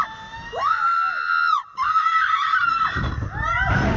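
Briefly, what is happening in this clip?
Woman screaming on a slingshot ride: three long, high-pitched held screams, each cutting off sharply.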